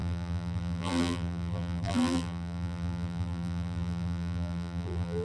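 A person coughing three times in the torch smoke, the coughs about a second apart, over a steady low hum.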